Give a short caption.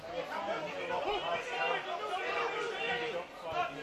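Overlapping voices of several people talking and calling out at once: spectators chattering beside the pitch.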